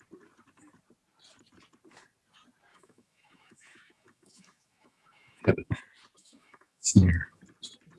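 A dog barking three times over faint household room noise through a call microphone: a quick double bark about five and a half seconds in, a longer bark about a second and a half later, and a last bark near the end.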